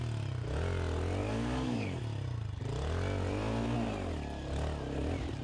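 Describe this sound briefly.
Yamaha WR155R trail bike's single-cylinder engine revving up and down repeatedly as it is ridden over a rutted dirt trail.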